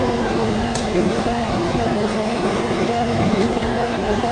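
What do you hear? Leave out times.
Room tone.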